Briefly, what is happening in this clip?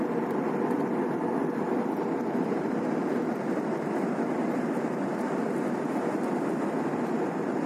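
Airliner cabin noise in cruise flight: the steady drone of jet engines and rushing airflow heard from a window seat, even and unchanging throughout.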